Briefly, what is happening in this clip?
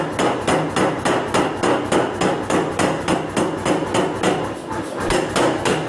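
Power hammer striking hot steel as a blacksmith's tong is forged on a tong-making die.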